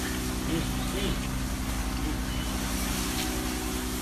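A motor or engine running steadily, a constant droning hum with a fast low pulse.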